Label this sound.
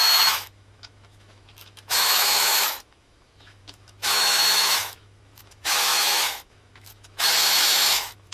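power drill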